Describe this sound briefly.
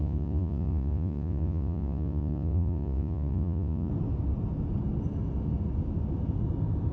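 Steady road and engine noise of a car driving on a paved highway, heard from inside the cabin: mostly a low, even rumble.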